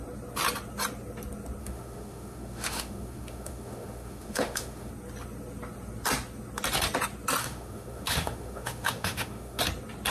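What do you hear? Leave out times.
Scattered light clicks and taps from handling a foil-lined baking pan of sauced chicken wings and a knife.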